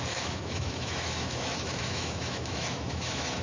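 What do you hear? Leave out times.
A kitten's paws scratching and raking pellet cat litter in a plastic litter box.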